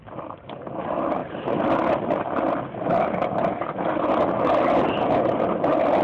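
Skateboard wheels rolling over street pavement: a loud, steady rumble, with scattered small clicks.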